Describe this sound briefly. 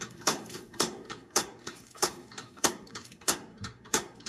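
A knife chopping on a cutting board.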